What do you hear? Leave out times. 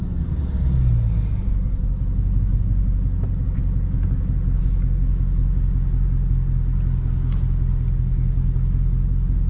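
Dodge Charger Daytona 392's 6.4-litre HEMI V8 idling steadily with the car at a standstill.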